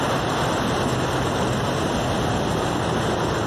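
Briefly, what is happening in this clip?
A steady, even rushing noise with no distinct events, like outdoor surf or wind ambience.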